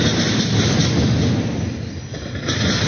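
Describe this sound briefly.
Steel wheels of a double-stack intermodal train's loaded well cars rolling past close by at speed.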